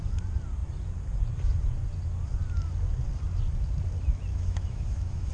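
Wind buffeting the microphone as a steady low rumble, with a few faint bird chirps and two sharp ticks, one near the start and one near the end.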